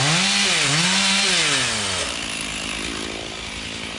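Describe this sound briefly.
Petrol chainsaw cutting into the base of a large standing tree.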